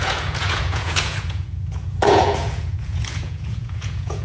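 Thin washi paper rustling as a sheet is lifted and handled, with one sharp thump about two seconds in and a few light taps after it, over a steady low hum.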